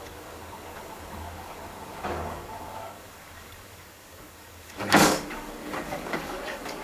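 KONE traction elevator car running with a faint steady hum. About four and a half seconds in, its automatic sliding doors open with a loud clunk, and voices come in from outside.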